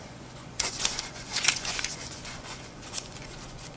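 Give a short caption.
Hands pressing and shaping soft yeast dough on a sheet of baking parchment, the paper rustling in a few short bursts.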